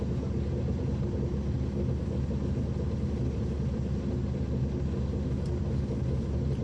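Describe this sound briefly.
Caterpillar C13 ACERT diesel engine of a 2009 NABI 416.15 (40-SFW) transit bus, heard from inside the bus, running at a steady, unchanging pitch: an even low drone.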